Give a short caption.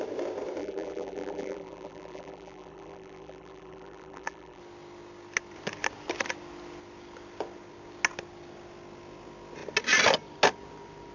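Plastic ball rolling around the circular plastic track of a Bergan Turbo Scratcher cat toy, batted along by a cat's paw.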